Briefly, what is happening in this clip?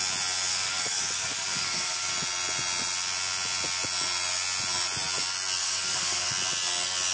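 Bench polishing motor running with a cloth buffing wheel, a steady motor hum and whine as steel revolver parts are held against the wheel.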